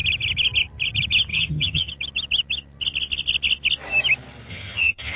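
A bird calling in fast runs of short, high chirps, about six or seven a second, with brief breaks between the runs. After about four seconds only a couple of single chirps remain.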